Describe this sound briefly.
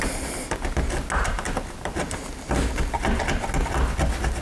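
Small sharp screwdriver scraping paint off the steel body of a classic Mini around a drilled pilot hole: a quick, irregular run of scratches and clicks as the bare metal is cleaned for an earth connection.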